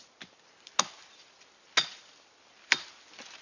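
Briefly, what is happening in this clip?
Hatchet chopping into the dry branches of a dead conifer.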